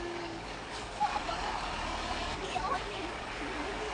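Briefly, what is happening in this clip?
Steady low engine and road rumble inside a car moving slowly in a traffic jam.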